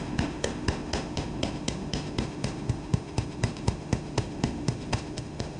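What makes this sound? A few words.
tapping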